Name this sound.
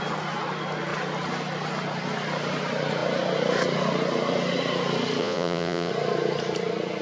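vehicle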